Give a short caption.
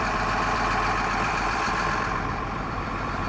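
Isuzu six-cylinder turbo diesel engine of a Case CX330 excavator idling steadily, heard from close beside the machine.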